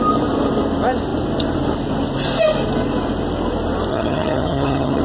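Busy city street ambience on a crowded sidewalk: a steady wash of traffic noise with scattered voices of passers-by, and a brief louder sound about two and a half seconds in.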